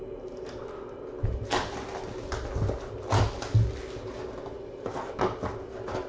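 Plastic shrink wrap being torn and crumpled off a sealed box of trading cards: a run of sharp crinkling crackles, over a steady low hum.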